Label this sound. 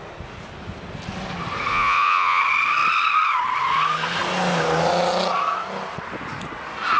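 car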